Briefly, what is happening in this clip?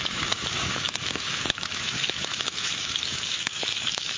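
Cubed steak frying in hot bacon grease in a cast-iron skillet over a campfire.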